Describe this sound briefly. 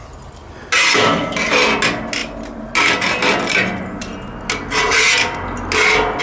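Metal tongs scraping back and forth across a cast-iron griddle plate on a kettle grill, clearing off toasted-bun crumbs.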